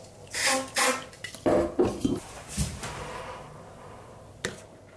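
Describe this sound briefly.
Hands handling a self-adhesive LED light strip, a plastic glue bottle and an acrylic panel.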